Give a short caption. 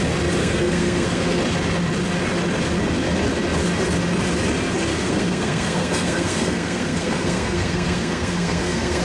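Freight cars of a long mixed train, covered hoppers, tank cars and lumber-loaded flatcars, rolling steadily past, with wheels clicking over the rail joints and a continuous rumble.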